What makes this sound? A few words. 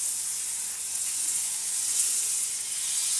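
frying butter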